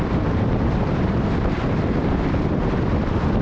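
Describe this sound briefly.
Steady rush of wind and road noise from a moving car, with wind blowing over the microphone.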